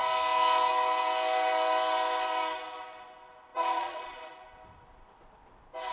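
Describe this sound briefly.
Diesel locomotive's air horn sounding for a grade crossing.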